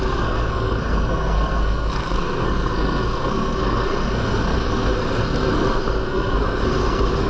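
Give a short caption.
Four-stroke dirt bike engine running steadily as the bike is ridden, with a constant rush of noise over it.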